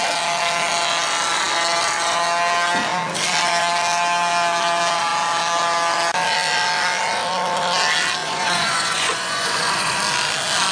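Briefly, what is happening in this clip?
Industrial thickness planer running and planing a board: a loud, steady whine over the rush of the cutterhead chipping wood. The whine breaks off briefly a few times.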